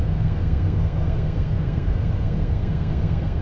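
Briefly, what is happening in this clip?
Steady cabin noise inside an Airbus A320 cockpit waiting on the ground, with its engines idling and heavy rain on the windscreen. A constant low hum that does not change.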